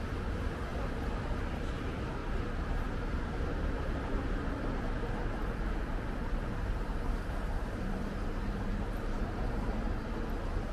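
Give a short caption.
Steady road traffic noise from a busy overpass and street, a continuous low rumble.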